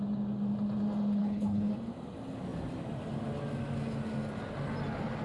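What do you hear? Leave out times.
Heavy diesel truck engines running as big tractor-trailers drive slowly past. A Scania 124L 440 goes by close.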